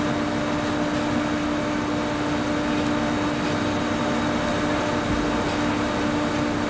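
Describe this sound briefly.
Potato-harvesting machinery running steadily: a continuous engine and machine drone with several constant humming tones.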